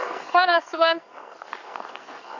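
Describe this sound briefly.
Horse walking on a paved road: a steady jostling clatter of hoofbeats and handling noise from a camera carried on horseback.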